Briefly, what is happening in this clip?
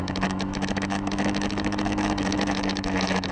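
Engine of a vehicle carrying the camera behind the skater, running steadily with its pitch slowly rising and falling as the speed changes, over a rush of wind and road noise.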